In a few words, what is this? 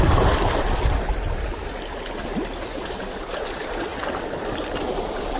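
sea waves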